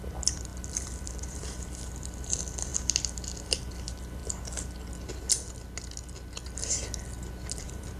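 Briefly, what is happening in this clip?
Close-miked chewing of fried rice and fried chicken, with many short sharp clicks from a spoon against a ceramic plate and from the mouth, over a steady low hum.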